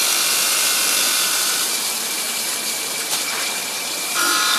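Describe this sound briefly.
Automatic glass corner grinding machine's grinding wheel chamfering glass corners under a water spray.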